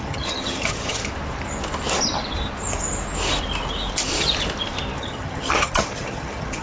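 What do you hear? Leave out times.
An American bully dog biting and tearing at a thin tree trunk: scattered cracks and snaps of wood and bark.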